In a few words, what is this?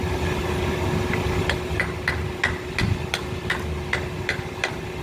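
hammer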